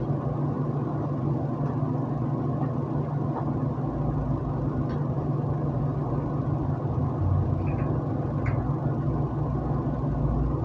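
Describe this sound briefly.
A steady low mechanical hum, unchanging throughout.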